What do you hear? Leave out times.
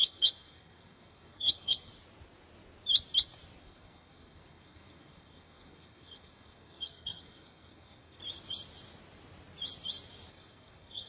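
Quail calling.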